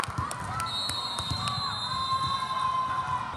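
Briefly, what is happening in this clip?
Volleyball rally in a large, busy hall: ball hits and players' shouts over a steady murmur of crowd chatter.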